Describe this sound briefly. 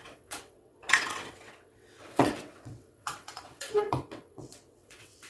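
Clicks and clacks of small plastic bottles, caps and a measuring jug being picked up, fitted together and set down on a table, irregular.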